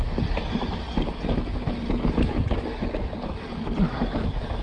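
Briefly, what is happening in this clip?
Mountain bike descending a loose dirt singletrack at speed. The tyres make a continuous rumble on the dirt, with frequent knocks and rattles from the bike over bumps and roots.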